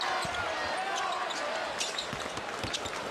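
Arena crowd noise with a basketball bouncing on the court floor in scattered thuds. The sound drops out sharply for an instant about a third of half a second in, at an edit cut.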